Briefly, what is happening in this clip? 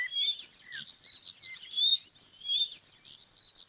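Several small birds chirping and twittering, with many short, high, quickly gliding calls overlapping.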